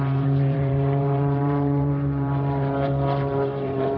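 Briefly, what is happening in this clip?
Piston engine and propeller of an MXS aerobatic monoplane in flight, a steady drone.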